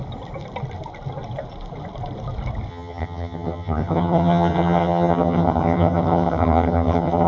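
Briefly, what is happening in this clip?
Scuba diver's regulator breathing underwater.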